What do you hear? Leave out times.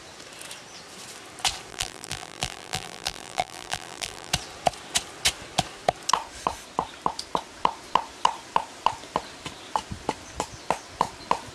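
A pestle pounding salt, red chillies and garlic in a mortar.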